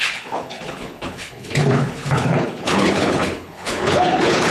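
A string of knocks and bangs, a scuffle in a small room while a palm civet is being chased off the wall.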